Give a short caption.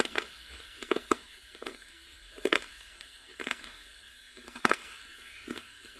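Close-miked chewing of a hard, dry pinkish block.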